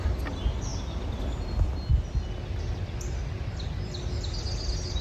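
Low, uneven outdoor background noise with a few faint, scattered bird chirps.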